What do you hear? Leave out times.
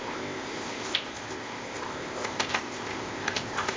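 A steady mechanical hum, with a few small clicks and knocks from a knife working through a snow goose carcass as the legs are cut away.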